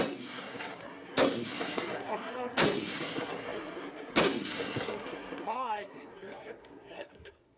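Four aimed rifle shots from a Vietnam-era AR-15 carbine in 5.56 mm, roughly a second and a half apart. Each shot trails off in a long echo.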